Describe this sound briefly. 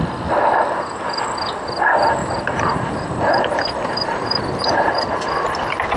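Cyclocross bike ridden over bumpy grass: knocks and rattles from the bike.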